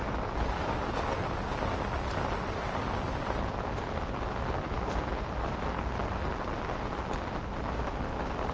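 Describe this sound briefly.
Steady rain falling.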